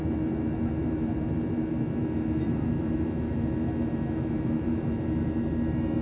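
Boeing 737-800's CFM56-7B turbofan engine at climb power, heard inside the cabin beside the engine: a steady drone with a strong low hum over a rumble.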